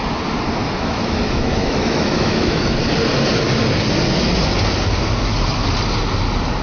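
Steady noise of road traffic going by on a street.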